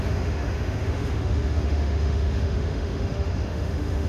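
Freight cars of a CSX manifest train rolling past on the rails: a steady low rumble of steel wheels on track, with a faint steady hum running through it.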